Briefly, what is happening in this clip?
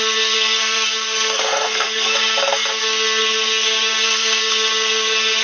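Benchtop belt sander with a coarse 40-grit belt running steadily, the wooden handle of a forged machete pressed to it now and then.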